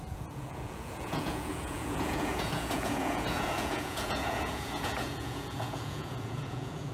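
An electric commuter train passes over a level crossing, its wheels clacking over the rail joints. The clacking is loudest from about one to five seconds in, then fades as the train moves away. The crossing's warning bell keeps ringing underneath.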